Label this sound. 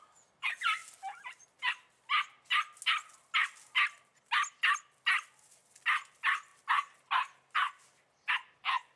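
dog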